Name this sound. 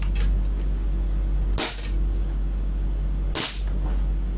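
airsoft pistol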